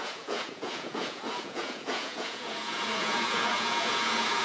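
Steam locomotive chuffing at about four beats a second, the rhythm cutting off about two seconds in, followed by a steady hiss of steam.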